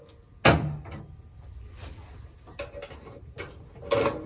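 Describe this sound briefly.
Brass fittings of a steam boiler's sight-glass water gauge being worked loose by hand to take out a cracked gauge glass.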